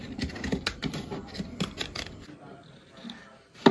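Light scrapes and small taps of rigid PVC plastic pieces being handled and fitted together by hand, dying away after a couple of seconds, with one sharp tap just before the end.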